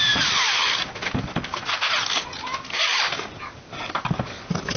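Corded electric drill running at speed, its whine falling away as it spins down about a second in, followed by clicks and knocks of the drill being handled and set up for the next hole.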